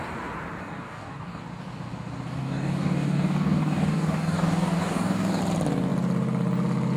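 The 1972 Pontiac GTO's 455 big-block V8 with dual exhaust driving past, growing loud about two seconds in with a deep, steady engine note. The note drops in pitch about two-thirds of the way through as the car goes by and pulls away.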